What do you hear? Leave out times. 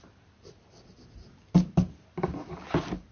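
Pencil scratching on lined notebook paper in a run of short, light strokes.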